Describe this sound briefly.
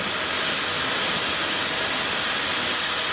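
CNC lathe drilling and boring a workpiece with a multifunction boring tool.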